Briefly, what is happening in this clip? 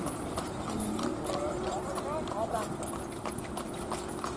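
Hoofbeats of a four-pony team pulling a marathon carriage, with people's voices and calls in the background.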